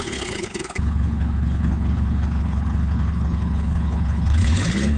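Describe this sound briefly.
Turbocharged Nissan CA20ET 2.0-litre four-cylinder engine idling.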